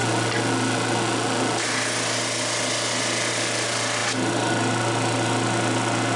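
Flatmaster drum sander's motor running with a steady hum. About one and a half seconds in, a board is pushed across the spinning sanding cylinder, adding a rushing sanding noise for about two and a half seconds that then stops.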